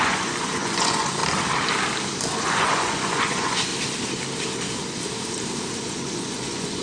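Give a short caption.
Cornstarch-coated peanuts sizzling in hot oil in a wok, frying crisp and ready to lift out.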